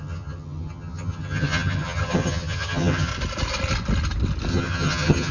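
Steel floor jack rolling across a concrete driveway, its wheels rattling and scraping, with uneven knocks and thumps as it is pulled along by the handle.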